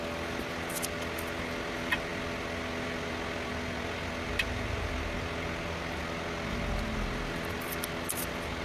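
Steady electrical hum in a small workshop. Three faint, sharp clicks come from small items being handled on the workbench, the last and loudest near the end.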